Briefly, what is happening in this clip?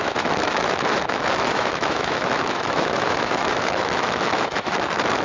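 Steady rush of wind and road noise from a motorcycle riding at highway speed, picked up by a camera mounted on the bike, with the wind buffeting its microphone.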